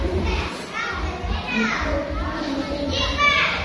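Children's voices chattering in a classroom, several high-pitched kids talking, busiest about a second in and again near the end.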